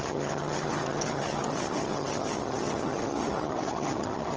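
Light rubbing and scattered small clicks of hands handling a paintball marker's regulator and macro line as the regulator is fitted back on, over a steady background hiss.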